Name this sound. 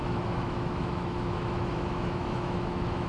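outboard motor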